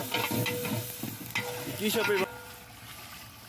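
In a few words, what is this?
stirring pot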